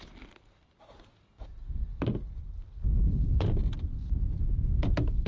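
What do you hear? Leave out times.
Submachine guns and steel magazines being set down and shuffled on a plastic folding table: a series of sharp knocks and clatters.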